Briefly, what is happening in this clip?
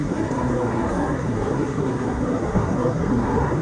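Steady low rumble of wind on the microphone.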